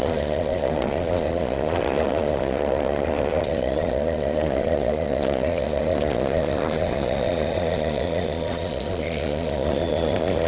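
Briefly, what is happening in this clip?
Radio-controlled model plane's motor and propeller giving a steady, distant drone whose faint whine rises and falls in pitch with throttle changes, over low wind rumble.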